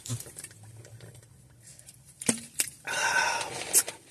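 Light handling noises: a few soft clicks and knocks, with a short rustle about three seconds in.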